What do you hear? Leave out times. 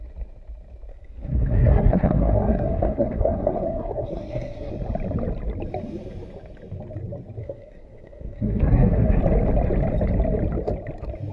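A scuba diver breathing through a regulator underwater, heard through a GoPro housing.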